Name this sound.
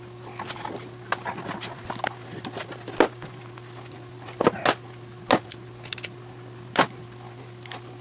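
heat gun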